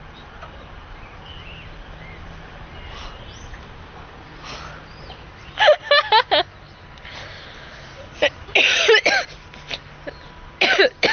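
A few short, loud bursts of a person's voice without words, about five and a half, eight and a half and ten and a half seconds in, over a quiet background.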